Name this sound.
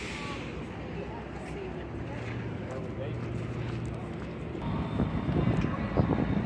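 engine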